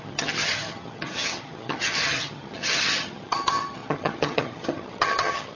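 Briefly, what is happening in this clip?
Powdered sugar being scraped and poured from a plastic bowl into a stainless-steel stand-mixer bowl: a run of rasping scraping strokes.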